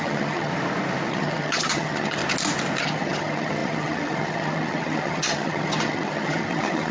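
Light, irregular clicks and taps as a cat paws and bites at a toy mouse on a string on a carpeted cat tree, the loudest cluster a couple of seconds in, over a steady hiss.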